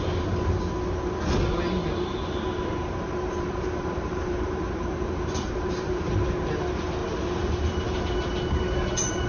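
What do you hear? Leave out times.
Running sound inside a Tokyu 5050 series car with Hitachi IGBT-VVVF inverter control: steady rail and wheel noise with a steady whine and a few sharp clicks, as the train slows into a station.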